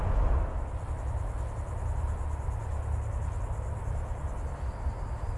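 Insects trilling in a fast, even pulse over a steady low rumble; a thin, higher steady note joins about four and a half seconds in.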